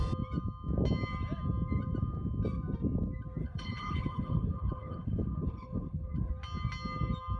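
A small church bell in a stone bell arch being struck, a couple of strikes near the start, one a little after half a second in and two more near the end, its clear ringing tone carrying on between strikes. Rough low background noise runs underneath.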